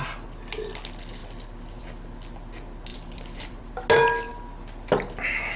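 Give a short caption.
Small eating and table noises: scattered soft clicks and a brief rustle.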